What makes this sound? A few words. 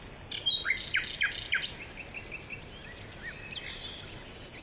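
songbird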